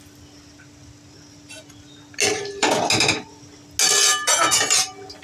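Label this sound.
pouring water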